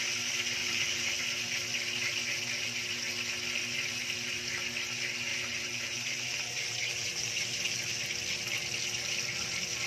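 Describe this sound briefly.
Breadcrumb-coated chicken pieces frying in hot oil in a wok: a steady sizzling hiss, with a faint steady hum underneath.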